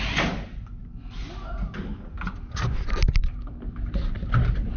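Slot drag car's small electric motor whirring down the strip in a short run that ends about half a second in. Light rattles follow, with two sharp clicks a little past three seconds.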